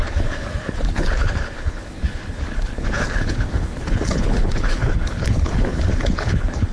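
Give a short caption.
Mountain bike riding fast down a dirt singletrack: steady tyre rumble on the trail with frequent rattles and knocks from the bike over bumps, and wind buffeting the microphone.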